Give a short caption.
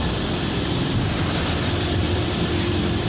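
Steady mechanical drone of a large steel fabrication shop.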